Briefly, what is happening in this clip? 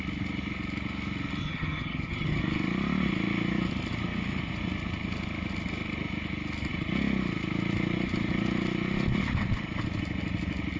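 Dirt bike engine running as the bike is ridden over sand, its revs rising and falling with the throttle.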